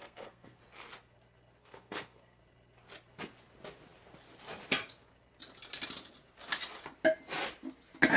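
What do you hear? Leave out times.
Irregular handling noises of tools and parts around a small mower wheel on a mini tire changer: rustling and scraping with a few sharp metallic clicks and clinks.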